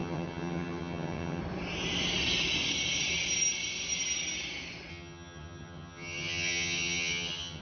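SBB double-deck passenger train moving slowly along the platform, rumbling low, with two high-pitched squeals from its wheels: a longer one from about one and a half seconds in and a shorter one near the end, after which the sound fades.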